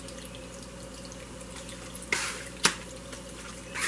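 Small tabletop water fountain trickling and dripping steadily, faint. About two and a half seconds in, a brief swish and then a sharp tap as a tarot card is drawn and laid down on the table.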